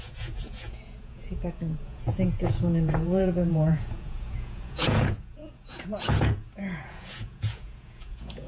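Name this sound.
cordless drill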